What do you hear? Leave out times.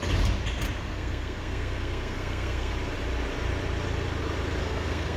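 Ford Transit van engine: a few clicks of the ignition key.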